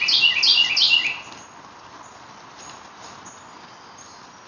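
A songbird singing a quick run of about four repeated high, downslurred notes, stopping after a little over a second. Faint rustling follows as the armadillo roots in the dry pine straw.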